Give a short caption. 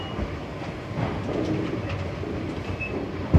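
Steady rumbling clatter of warehouse machinery.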